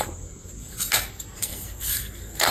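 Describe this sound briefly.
Crinkly wrapping material being handled and crumpled, crinkling and rustling in short irregular bursts with sharp little clicks.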